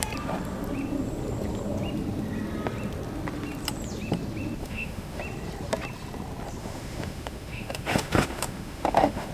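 Small birds calling with short chirps, one at a time, dozens of times over a faint steady background; near the end a few sharp clicks and knocks.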